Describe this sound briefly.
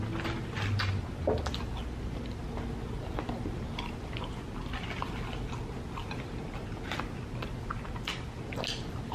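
Close-up chewing of a lamb gyro, with soft wet mouth clicks and smacks.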